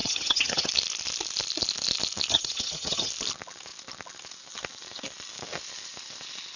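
Salmon fillet sizzling in hot fat in a pan, with frequent small crackles of spattering. The hiss grows brighter about three seconds in.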